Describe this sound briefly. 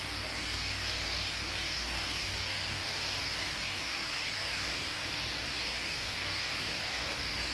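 Steady machine-shop noise.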